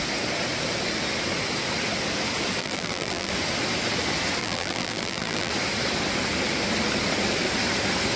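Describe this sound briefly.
Mountain creek rushing steadily over rocks and small cascades.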